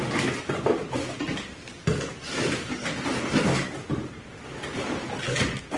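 Cardboard and packing material rustling and scraping as a boxed toy is worked out of a cardboard shipping carton by hand, with a few short knocks.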